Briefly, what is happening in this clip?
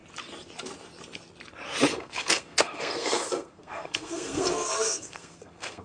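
People biting and chewing braised chicken heads by hand.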